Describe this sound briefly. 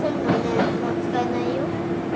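Kintetsu electric commuter train pulling away and gathering speed, heard from the front cab end.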